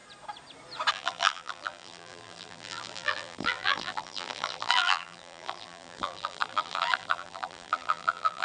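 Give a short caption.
Domestic chicken clucking rapidly.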